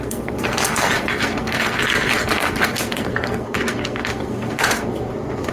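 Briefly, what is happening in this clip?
Foil cream-cheese wrapper crinkling in short irregular bursts, with small knife clicks, as the block is sliced on the foil and the wrapper is handled.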